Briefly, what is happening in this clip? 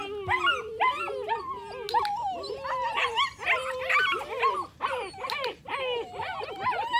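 Young puppies whining, whimpering and howling, many high wavering cries overlapping almost without a break.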